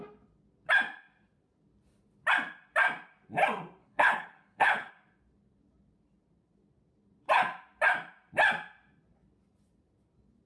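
Three-month-old Australian Shepherd puppy barking in short, separate barks: two single barks, a quick run of five, a pause of a couple of seconds, then three more near the end.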